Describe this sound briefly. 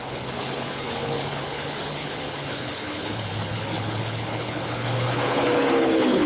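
Waterfall splashing steadily under the distant drone of race car engines.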